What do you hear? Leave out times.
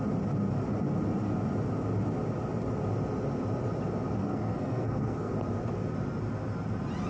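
Laser cutter with a rotary attachment running, giving a steady machine hum and hiss.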